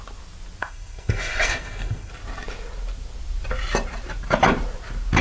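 Handling noise as a fiberglass fin is fitted into its slot in a fiberglass rocket body tube: soft rubbing and scraping with a few light clicks and knocks, the sharpest one about five seconds in.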